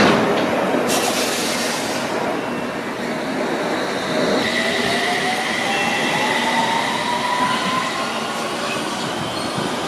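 London Underground District Line S7 Stock train running on the track, with a sharp knock just after the start. About four and a half seconds in, a train pulls away from the platform, its traction motors giving a whine that rises slowly in pitch as it accelerates.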